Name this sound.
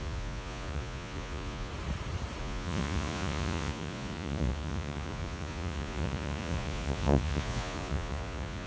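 ocean waves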